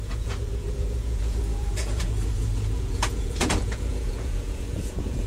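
Inside a Spec E30 race car at low speed or standstill: a steady low rumble with no revving, with a few clicks and clunks, the loudest a sharp double knock about three and a half seconds in.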